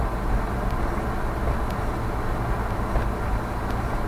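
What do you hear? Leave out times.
Steady low rumble of a car's engine and road noise inside the cabin, picked up by a dashcam, with a few faint ticks.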